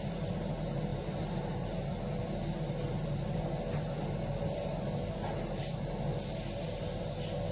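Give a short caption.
Electric sander working steadily on the bilge, a continuous rough rubbing over a steady motor hum, as the surface is prepared for topcoat.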